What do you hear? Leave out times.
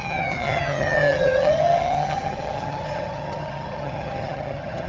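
An emergency vehicle's wailing siren, its pitch sweeping slowly up and down in long cycles.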